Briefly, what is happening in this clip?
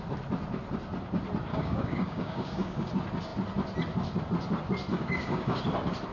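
GWR 5101-class 2-6-2 tank locomotive No. 4144 working under steam, its exhaust beating out an even, rapid chuff as it hauls its coaches.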